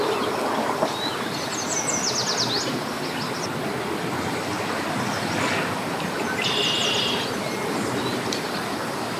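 Steady outdoor rushing noise of wind and water. A bird chirps in short high calls about one and a half seconds in and again about six and a half seconds in.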